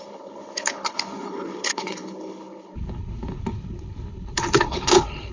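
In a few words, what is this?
cookware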